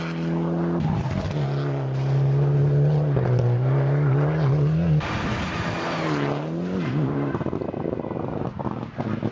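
Mitsubishi Lancer Evolution X rally car's turbocharged four-cylinder engine at full throttle, passing at speed: revs holding high, dipping at gear changes and climbing again. A loud burst of rushing noise comes about halfway through, then the engine note falls away and fades.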